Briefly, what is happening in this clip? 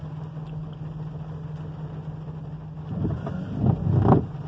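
A van's engine idling with a steady low hum, heard from inside the cabin.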